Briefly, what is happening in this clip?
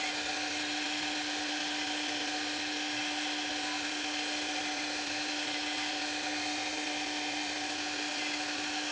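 CNC router spindle running with a small carving bit cutting a relief pattern into a wooden door panel: a steady whine with several high tones over the noise of the bit cutting the wood.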